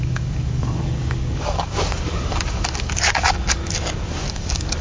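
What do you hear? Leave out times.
Aluminium foil wrapping crinkling in the hands, in two spells of crackling.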